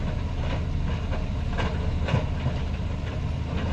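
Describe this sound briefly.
Heavy diesel construction machinery running steadily: a Case 752 double-drum roller and a JCB tracked excavator.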